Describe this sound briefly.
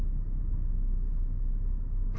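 Renault T480's six-cylinder diesel running, heard as a steady low rumble inside the truck cab.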